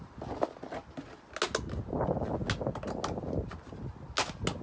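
Seed packets being handled and opened, a rustle of paper crinkling with a string of sharp crackles, the loudest about one and a half seconds and four and a half seconds in.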